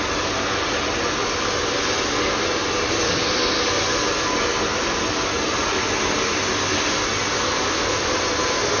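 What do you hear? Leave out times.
Hair dryer running steadily, a continuous blowing rush with a faint motor hum.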